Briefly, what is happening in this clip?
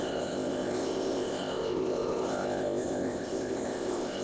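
Two-stroke dirt bike engine being ridden, its note rising and falling again and again as the throttle is opened and closed.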